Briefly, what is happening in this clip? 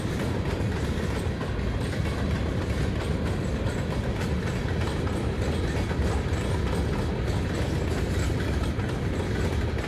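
Freight train cars rolling past at steady speed.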